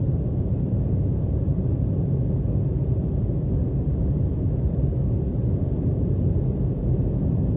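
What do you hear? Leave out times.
Cabin noise of an Embraer 175 on its takeoff roll and climb-out: the twin GE CF34-8E turbofans at takeoff thrust and the runway rumble blend into a steady, low rumble heard from inside the cabin.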